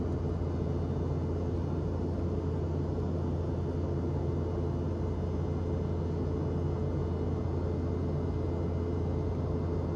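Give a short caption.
Steady cabin noise of a Boeing 717-200 in flight, heard from a seat right beside its rear-mounted Rolls-Royce BR715 turbofan engine. A strong low hum with a few steady whining tones sits over a constant rush of engine and airflow noise.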